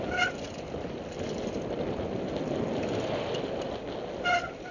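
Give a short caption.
Mountain bike riding down a dirt singletrack.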